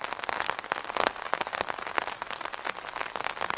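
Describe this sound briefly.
Soft, steady rain: an even hiss of many small drops pattering, with no letup.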